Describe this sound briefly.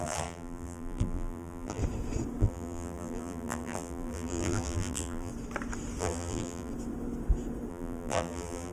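Irregular clinks and knocks as coffee gear is handled, about a dozen spread through, over a steady low hum.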